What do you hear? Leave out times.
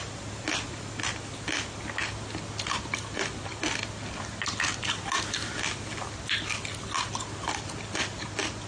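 Close-miked biting and chewing of a ball thickly coated in black sesame seeds.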